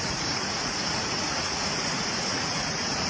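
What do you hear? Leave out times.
A river in flood, fast brown water rushing by in a steady, unbroken wash of water noise with a constant high hiss over it.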